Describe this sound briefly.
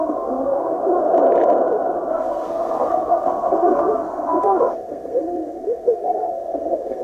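Weak Korean-language shortwave broadcast speech under noise from North Korean jamming, coming through the speaker of a Tecsun PL-880 receiver in sync upper-sideband mode.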